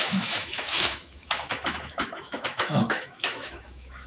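Irregular metal clicks and knocks of a spanner working the bolts of a grass cutter's handle clamp, with a couple of dull thuds on the wooden table.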